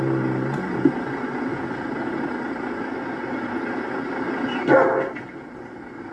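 German Shepherd giving one short bark about four and a half seconds in, over the steady running noise of the vehicle it has just boarded.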